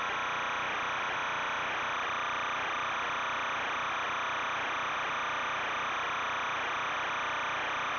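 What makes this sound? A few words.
hiss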